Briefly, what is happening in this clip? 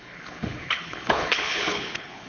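Barbells and bumper plates knocking and clanking: about seven sharp metallic knocks and thuds at uneven intervals, as bars are lifted and set down and plates are handled.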